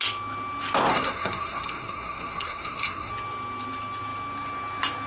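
Plastic clicks and clacks of a Car Robots God Magnus transforming toy being handled as its parts are moved and snapped into place. There is one loud snap just after the start, a short clatter about half a second in, then scattered light clicks, over a faint steady high whine.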